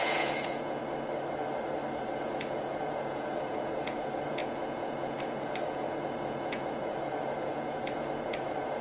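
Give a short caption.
Simulated truck engine idling steadily from a Tamiya MFC-03 multi-function sound unit's small speaker.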